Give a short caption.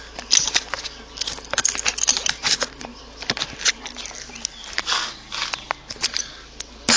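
Handling noise of the recording phone: rubbing over the microphone and a run of sharp knocks as it is moved and set down.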